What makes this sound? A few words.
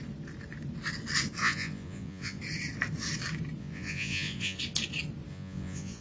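scissors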